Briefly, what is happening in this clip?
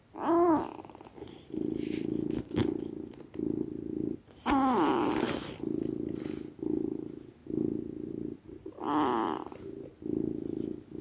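A young white-and-tabby kitten purring in a steady, pulsing rhythm, with a few short meows over it.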